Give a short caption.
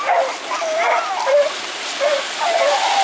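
A pack of rabbit dogs baying in a quick run of short, repeated barks, several voices overlapping, as they run a rabbit.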